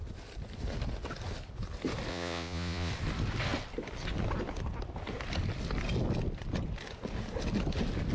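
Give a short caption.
Wind buffeting the microphone as a low rumble, with irregular crinkling and rustling from an insulated fish bag and plastic bags being handled as a fish is packed into it.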